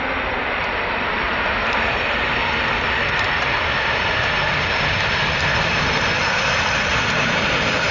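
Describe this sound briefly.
Boeing 767-300(ER) jet engines roaring during the landing rollout just after touchdown.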